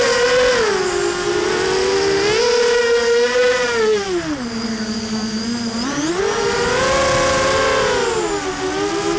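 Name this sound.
quadcopter motors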